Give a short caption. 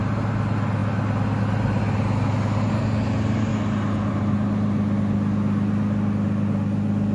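Aston Martin DBS Volante's twin-turbo V12 idling steadily.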